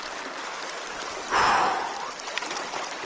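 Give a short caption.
Steady rush of a fast river running over rocks.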